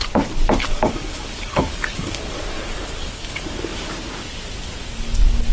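Food sizzling in a grill pan on a tabletop burner, with a few clicks of a wooden spatula against the pan in the first two seconds. A low rumble comes in near the end.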